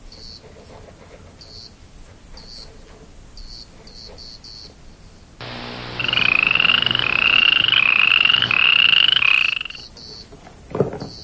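Horned frog (Pacman frog) calling: a run of about five rising calls, one after another, starting about halfway through and lasting some four seconds.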